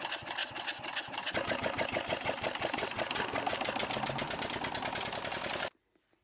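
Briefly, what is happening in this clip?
Petter diesel engine running at a fast, even chug, driving a tube-well pump.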